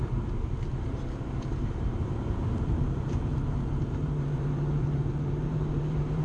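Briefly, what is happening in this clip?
BMW E36 3 Series engine heard from inside the cabin.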